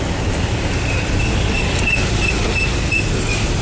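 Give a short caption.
Street traffic noise: a steady low rumble from cars and a motorcycle passing.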